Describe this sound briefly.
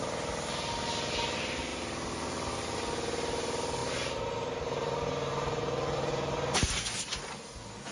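Compressed air hissing from a handheld pneumatic tool on an air hose, worked over bare sheet metal.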